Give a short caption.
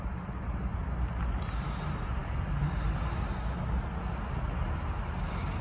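Outdoor ambience: a steady low rumble with a few faint, short high bird chirps.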